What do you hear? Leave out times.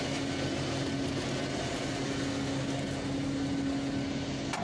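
Steady engine hum from oilfield machinery.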